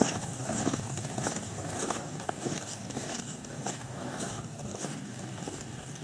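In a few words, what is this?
footsteps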